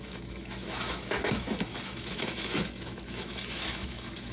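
Clear plastic wrapping crinkling as it is pulled off a wooden board, with a few sharper crackles about one and a half seconds in and again near three seconds.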